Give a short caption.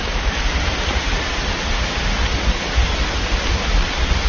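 Steady hiss of rain falling outdoors, with wind rumbling on the microphone.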